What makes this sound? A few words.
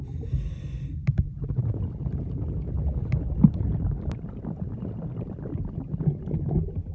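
underwater breathing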